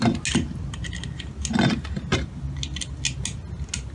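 Irregular light metal clicks and clinks from a threaded coilover sleeve on a strut being worked by hand, its Allen set screws being loosened so the sleeve can be turned.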